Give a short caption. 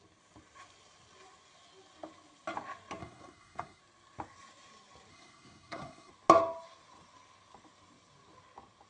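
A metal spoon stirring freshly added chopped tomatoes into fried onion masala in a pan: scattered knocks and scrapes of the spoon against the pan.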